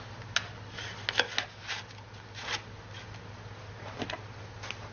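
A scraper being dragged across a steel nail-stamping plate to spread nail polish, giving scattered short scrapes and clicks, several in the first three seconds and a couple near the end, over a steady low hum.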